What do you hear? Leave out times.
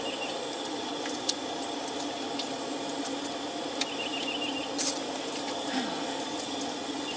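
Bacon sizzling steadily in a frying pan on a propane camp stove, with scattered pops and crackles of fat.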